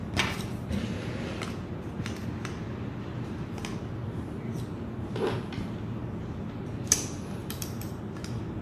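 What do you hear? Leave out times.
Handling noise from a barcode scanner stand being put together: scattered small clicks and scrapes of plastic and metal parts as the gooseneck is worked into the holder.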